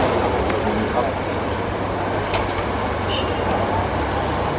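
City street ambience: a steady low rumble of traffic with indistinct voices, and one sharp click about halfway through.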